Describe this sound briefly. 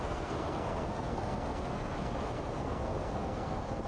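Steady rumble of a vehicle travelling at speed along a paved road, with wind rushing over the microphone.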